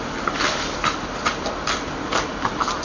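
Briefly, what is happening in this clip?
Someone off-camera chewing a mouthful of chestnut brûlée, faint soft mouth clicks coming irregularly.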